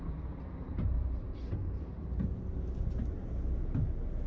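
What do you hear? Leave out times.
Steady low rumble of a parked coach, with scattered short knocks and clicks as people board and move about inside.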